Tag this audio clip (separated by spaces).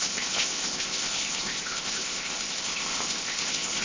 bath bathroom Shower sink water